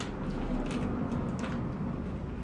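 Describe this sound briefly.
A person chewing a mouthful of Kit Kat, with a few faint, crisp crunches from the wafer, over a steady low background rumble.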